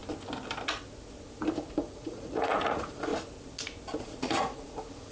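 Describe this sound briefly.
Clear plastic blade cover of a Ryobi AP1301 thickness planer being unclipped and lifted off: a string of light plastic clicks and taps.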